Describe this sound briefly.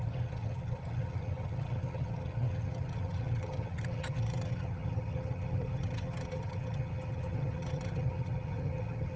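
Steady low rumble of wind and road vibration picked up by a camera on the handlebars of a moving bicycle, with a faint steady hum and a few sharp clicks now and then.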